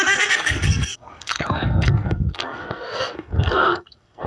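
Close-miked eating sounds of a person chewing fried chicken and rice, with wet mouth noises, and a short voiced sound in the first second.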